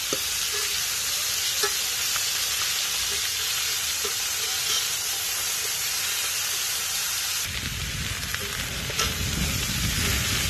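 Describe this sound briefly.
Fish and green vegetable stems cooking in a stainless steel pot, sizzling steadily, with occasional clinks and scrapes of a metal spatula against the pot.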